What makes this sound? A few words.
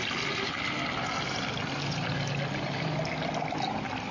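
pouring water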